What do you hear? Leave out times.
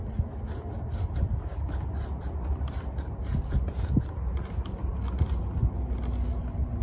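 Hands working an oiled leather stirrup leather and its metal buckle on a western saddle: scattered small scrapes and clicks of leather and hardware.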